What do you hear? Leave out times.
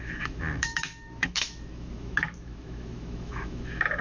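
Scattered small clicks and handling noise of a hand crimper and a clear plastic RJ45 modular plug on Cat5e cable as the plug is crimped on, with several sharp snaps along the way, one of the loudest late on. A steady low hum runs underneath.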